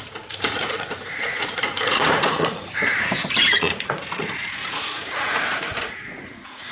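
Keys, a padlock and the metal door chain rattling and clicking as the lock is opened, with the loudest clattering rattle about one and a half seconds in, then the old wooden door being pulled open. Crows caw in the background.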